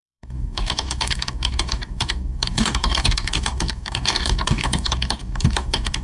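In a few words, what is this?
clicking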